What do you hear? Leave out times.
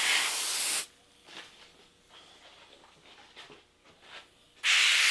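Airbrush spraying paint onto a deer mount's ears, hissing in three bursts.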